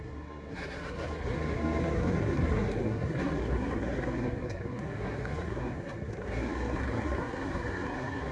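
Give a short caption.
Motorcycle engine running under load as the bike climbs a steep slope in low gear, with road and wind noise.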